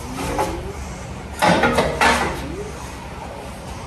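Metal clanking as a steel long-tube header is worked into place in the engine bay: two sharp clanks about half a second apart near the middle, with short ringing, over a faint low hum.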